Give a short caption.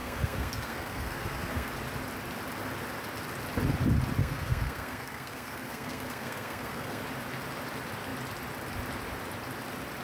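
Heavy rain falling steadily in an even hiss. A few short low rumbles break through.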